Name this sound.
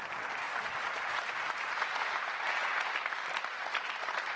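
applause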